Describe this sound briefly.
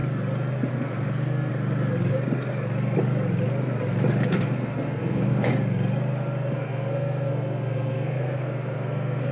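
Engine of a compact skid steer loader running steadily as it drives on a lawn.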